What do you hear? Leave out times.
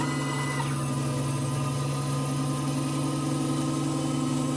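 CNC lathe running steadily, its spindle spinning a milling cutter while a turning tool cuts down the cutter's steel shank.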